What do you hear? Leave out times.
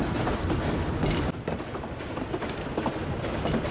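Narrow-gauge Talyllyn Railway passenger carriage running along the track, its wheels rumbling and clicking and rattling over the rails.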